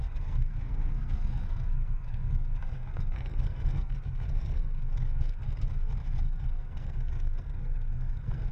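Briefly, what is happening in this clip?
Honda Gold Wing GL1800 motorcycle cruising steadily on the highway, heard from a camera mounted on the bike: a steady low rumble of wind buffeting the microphone over the engine's drone.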